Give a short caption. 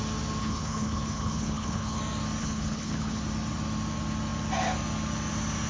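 Small foldable toy quadcopter drone in flight, its propellers buzzing steadily with a high whine that wavers as it manoeuvres.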